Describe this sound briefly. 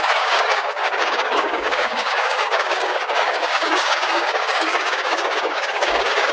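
Seawater rushing and splashing in churning foam.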